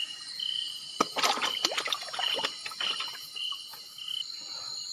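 Night insects: a cricket chirping in short repeated pulses about twice a second over a steady high buzz, the chirping stopping about four seconds in. Some rustling and clicks from handling come in the middle.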